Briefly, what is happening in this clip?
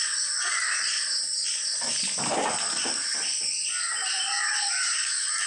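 Steady high-pitched insect trilling.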